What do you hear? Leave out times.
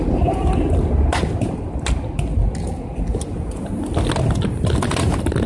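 Scooter wheels rolling over a concrete sidewalk.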